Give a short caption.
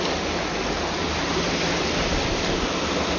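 Steady rush of flowing water in a Lake Ontario tributary creek.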